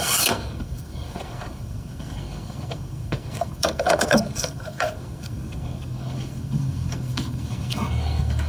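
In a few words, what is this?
engine bay handling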